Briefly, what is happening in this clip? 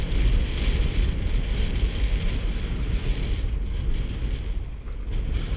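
Wind buffeting the microphone of a camera on a moving bicycle, with a steady low rumble of tyres on asphalt.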